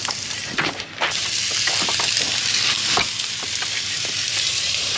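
Barbecue meatballs sizzling in a lidded pan, a steady hiss that grows stronger about one and a half seconds in, with a few sharp clicks and knocks.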